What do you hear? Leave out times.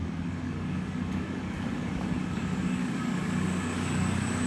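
CrossCountry Class 221 Super Voyager diesel-electric multiple unit departing and accelerating past.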